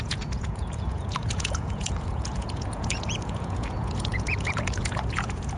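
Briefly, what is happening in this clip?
Mute swan cygnets peeping, many short high calls scattered throughout, over a steady low rumble.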